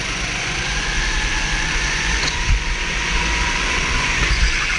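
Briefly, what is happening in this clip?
Go-kart engine heard from on board during a race, its note repeatedly climbing as it accelerates and dropping as it lifts for the corners, with another kart's engine close ahead.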